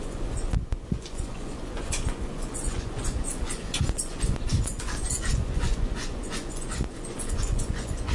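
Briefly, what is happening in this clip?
A pet dog's panting and small whining noises, mixed with close eating sounds: many short clicks of chewing, lip smacks and a fork tapping a plastic food tray.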